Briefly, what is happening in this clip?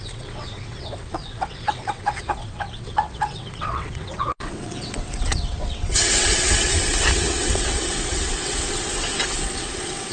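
Chickens clucking with scattered clicks and knocks of work at a clay charcoal stove.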